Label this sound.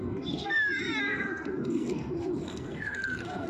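child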